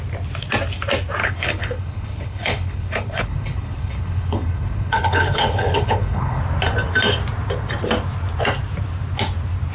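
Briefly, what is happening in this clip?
Small metal parts clicking and tapping against a Dellorto DHLA carburettor body as the auxiliary venturis and chokes are fitted by hand.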